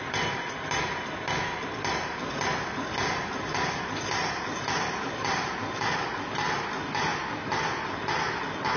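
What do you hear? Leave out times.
Motorized mortar flow table running through its drops.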